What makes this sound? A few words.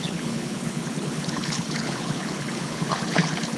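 fish splashing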